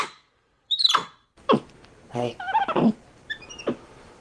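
Black-capped capuchin monkey giving a series of short, high squeaks, each sweeping down in pitch: one at the start, another about a second later, then several more in quick succession.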